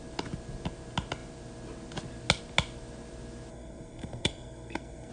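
Hard stylus tip tapping and clicking on a tablet's glass screen while handwriting, giving irregular light clicks, two or three a second.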